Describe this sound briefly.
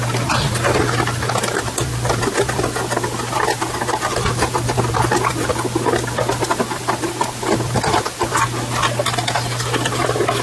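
Hands working small parts on a foam RC biplane's wing struts: scattered light clicks, taps and rustles as wires and little screws are fitted, over a steady low hum.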